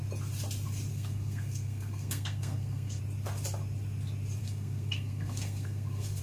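Scattered, irregular clicks and taps of a kitchen knife and sliced red onion on a plastic cutting board, over a steady low hum.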